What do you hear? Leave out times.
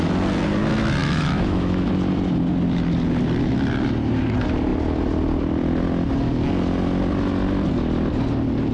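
Quad bike engine running hard close to the microphone, its pitch rising and falling as the throttle is worked on a dirt road.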